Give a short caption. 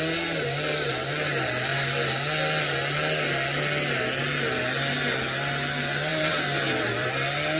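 Two-stroke gas chainsaw cutting through a fiberglass boat hull, running continuously, its engine pitch wavering up and down as the chain bites and eases, over a steady hiss of cutting.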